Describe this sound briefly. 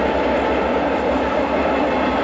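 Union Pacific freight train passing.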